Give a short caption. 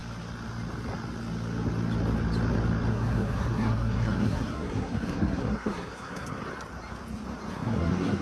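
Desert buggy engine running under way over sand, with wind and tyre noise.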